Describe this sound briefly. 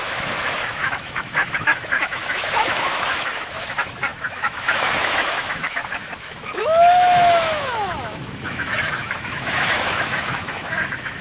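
Ducks calling as they head into the water, over small waves washing onto the shore.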